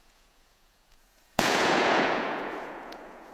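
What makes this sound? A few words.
fireworks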